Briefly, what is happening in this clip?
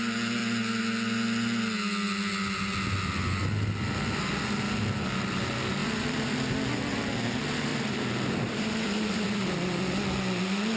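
Multirotor drone's electric motors and propellers whirring, recorded by the onboard camera.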